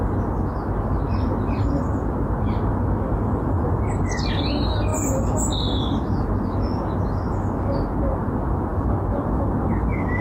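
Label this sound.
bird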